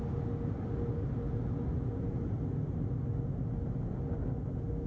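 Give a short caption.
Automatic tunnel car wash heard from inside a pickup truck's cab: a steady hissing rush of water jets and wash equipment over the windshield and body, with a constant hum.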